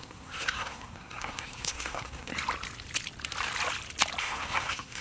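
Hands sloshing and splashing in shallow muddy water while groping through the mud, in irregular short splashes.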